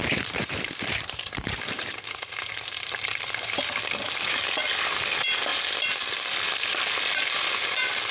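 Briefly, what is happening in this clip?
Sliced vegetables sizzling as they fry in a pan, with a spoon scraping and clinking against the pan as they are stirred.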